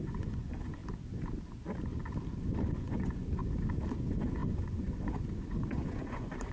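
Mountain bike jolting slowly down a path of loose stone slabs: the tyres knock and crunch over the rocks and the bike rattles in short irregular clicks, over a steady low rumble.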